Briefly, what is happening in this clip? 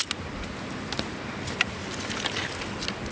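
Dry sticks clicking and knocking together in irregular sharp clicks as they are handled and sorted by hand, over the steady hiss of a flowing river.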